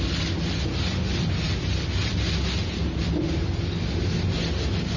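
A whiteboard duster rubbing across a whiteboard, wiping off marker writing, faint over a steady low hum.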